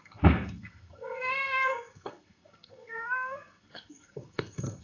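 A cat meowing twice, each call just under a second long, after a low thump about half a second in; a few light taps follow near the end.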